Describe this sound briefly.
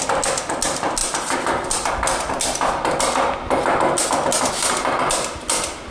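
Hand-held manual staple gun firing again and again in quick succession, a sharp clack with each staple driven through snooker cloth into the wooden rail.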